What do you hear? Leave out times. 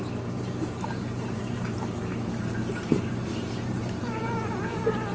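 A ten-day-old dachshund puppy squealing.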